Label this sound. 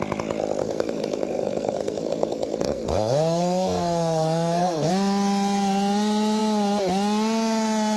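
chainsaw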